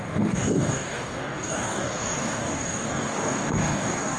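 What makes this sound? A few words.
reversing alarm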